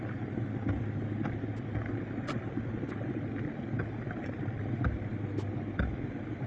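Small walk-behind tractor engine running steadily, with scattered clicks and knocks at irregular moments.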